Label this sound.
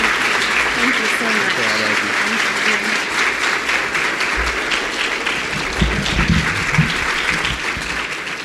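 applause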